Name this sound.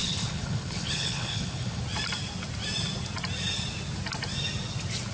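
monkey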